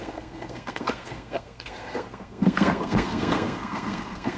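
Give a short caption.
Cardboard shipping box being closed by hand, with its flaps and the bubble-wrap packing rustling, scraping and knocking in irregular bursts.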